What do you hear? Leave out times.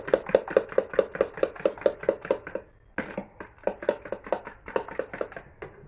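Egg mixture being beaten by hand with a metal utensil in a plastic tub.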